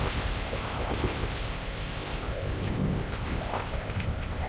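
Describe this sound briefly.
Steady ambient hiss with a low rumble underneath and a few faint ticks; no sea lion calls.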